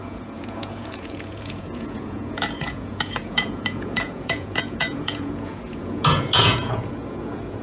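A black plastic spatula tapping and scraping against a ceramic plate while cooked eggplant is scraped off it into a plastic bowl: a run of about ten light clinks, then a louder scrape and knock near the end.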